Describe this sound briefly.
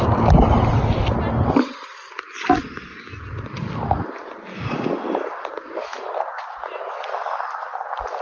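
Steady outdoor background rumble with faint distant voices.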